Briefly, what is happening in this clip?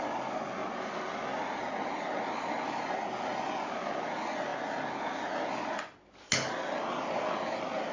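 Handheld gas torch burning with a steady hiss as it is played over wet poured acrylic paint to bring up the cells.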